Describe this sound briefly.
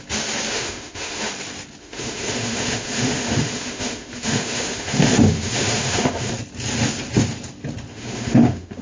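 Guinea pig rustling and crinkling through dry hay and bedding.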